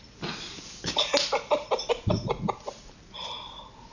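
A person laughing hard in quick cackling bursts, followed near the end by a short held voiced sound.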